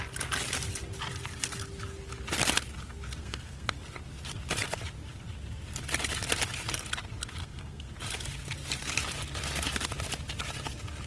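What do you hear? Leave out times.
Irregular crinkling and rustling from hands handling doves inside a small wire birdcage with a paper-lined floor.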